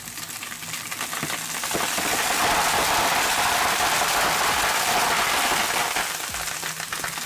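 Dense crackling rattle of thousands of small foam beads from a shredded cushion's filling spraying against the shredder's metal blades and housing. It builds up, is loud through the middle, and dies away near the end.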